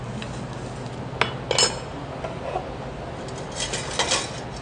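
Metal spoon clinking against a small frying pan and a plate while jus is spooned out: a couple of sharp clinks about one and a half seconds in, then a quick run of clinks near four seconds.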